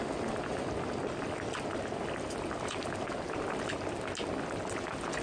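Hotpot broth simmering faintly in a pan on a portable gas stove: a low steady hiss with scattered small bubbling pops.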